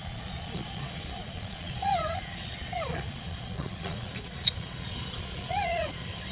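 Four short animal calls over a steady insect drone. Three are lower calls that rise and fall. The loudest, about halfway through, is a high, falling squeak.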